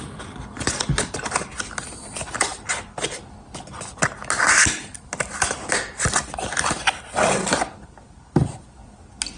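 Hands opening a red velvet-covered perfume box and sliding out a glass eau de toilette bottle: scattered small clicks, taps and rustles of the box flap and bottle, with a brief louder scrape about halfway through.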